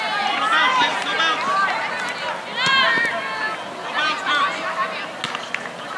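Several high-pitched voices shouting and calling out across an open soccer field, overlapping and at a distance, with one sharp knock about five seconds in.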